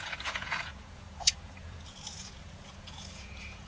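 Fries being eaten out of a cardboard carton: cardboard packaging rustling and scraping under the hands, with chewing. A single sharp click about one and a half seconds in.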